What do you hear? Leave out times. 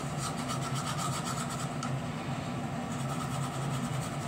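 Toothbrush scrubbing teeth: a steady, rapid scratchy rubbing, close to the microphone.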